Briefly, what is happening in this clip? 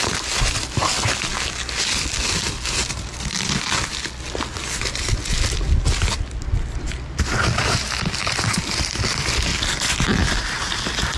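Bubble wrap and plastic packaging being crinkled and torn open by hand, an irregular run of rustles and sharp crackles with a couple of short pauses.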